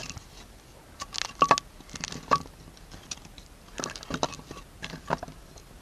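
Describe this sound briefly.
Light wooden knocks and clatters as dry sticks of kindling are laid down and knocked against one another, in several short clusters.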